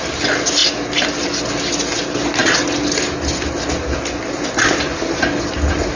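Silicone spatula stirring melting chocolate and cream in an electric rice cooker's pot: faint, soft scraping and squishing, with a few brief scrapes standing out, over a faint steady hum.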